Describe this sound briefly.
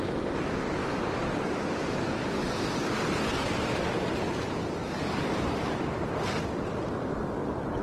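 Ocean surf breaking and washing up the beach in a steady rush.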